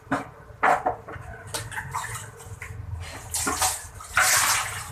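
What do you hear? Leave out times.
Water splashing and pouring in irregular bursts as things are washed by hand in a basin with water dipped from a bucket, over a faint steady hum.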